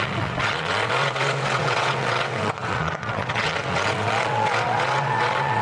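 Demolition derby cars' engines revving hard, the engine note rising and falling, amid the general din of the arena.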